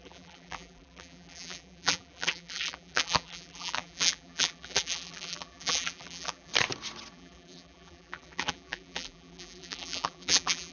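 Tarot cards being shuffled and handled: a quick run of irregular papery slaps and flicks, then a second flurry near the end.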